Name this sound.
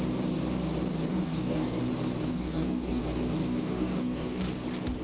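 aircraft engine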